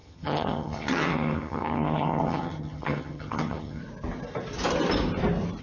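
A lift's hinged landing door being pulled open by its handle and swung shut, with clanks and knocks. The sharpest bang comes about a second in, and a few more knocks follow later.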